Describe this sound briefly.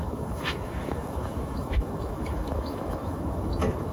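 Scattered clicks, taps and knocks of a copper-pipe loop and fiberglass pole being handled and tied together with wire, with a few louder knocks spread through.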